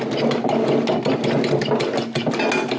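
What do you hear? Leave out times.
A fork beating eggs in a white ceramic dish: a fast, steady run of light clicks and scrapes as the tines strike the dish.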